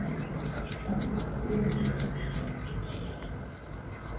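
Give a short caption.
Scissors snipping through a rolled newspaper tube: faint, irregular clicks and snips.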